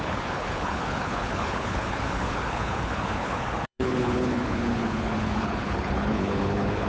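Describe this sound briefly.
Steady roar of dense freeway traffic, tyres and engines of cars and trucks passing.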